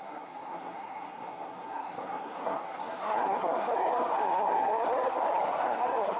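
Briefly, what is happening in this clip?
JR Kyushu 305 series electric train heard from inside motor car MoHa 305-106, accelerating.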